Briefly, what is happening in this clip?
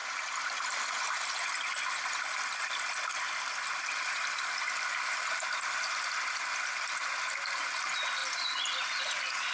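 Steady rush of a fast, milky glacial river pouring over rocks.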